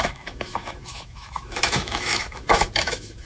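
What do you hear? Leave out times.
Handling noise: a B6 slim paper notebook being slid out of a soft leather folio cover and handled.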